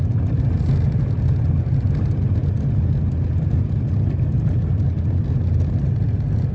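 Jeep Wrangler Rubicon 4xe driving slowly along a dirt road: a steady low rumble of the vehicle and its tyres on the dirt.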